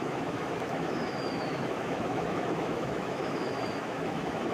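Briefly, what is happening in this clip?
A steady background hiss and rumble.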